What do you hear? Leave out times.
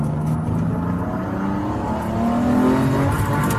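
Twin-turbo inline-six of a 2016 BMW F80 M3 with upgraded Pure turbos and methanol injection, heard from inside the cabin on a hard pull in third gear.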